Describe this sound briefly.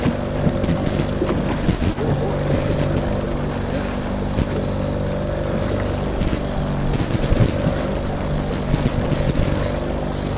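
Fishing boat's outboard motor running steadily at trolling speed, a constant droning hum, under wind and water noise.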